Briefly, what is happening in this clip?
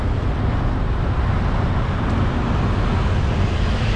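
Wind rumbling on a bike-mounted camera's microphone while cycling on a city street, mixed with tyre and road noise.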